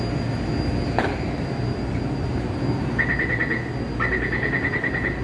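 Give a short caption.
Metro door-closing warning beeping.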